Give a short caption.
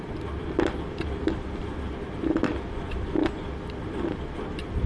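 Slate pencil being bitten and chewed right against a clip-on microphone.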